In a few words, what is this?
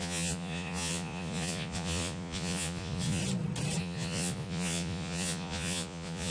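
vegetable peeler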